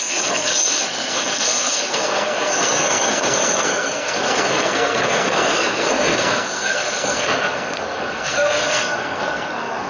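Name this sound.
subway train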